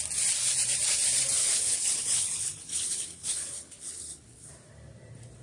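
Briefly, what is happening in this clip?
The 2004 Suzuki Forenza's 2.0-litre four-cylinder engine running low as the car pulls away with a loaded utility trailer on its new hitch, under a steady high hiss.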